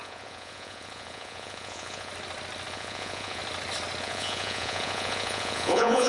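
A steady low engine-like rumble with hiss, slowly growing louder.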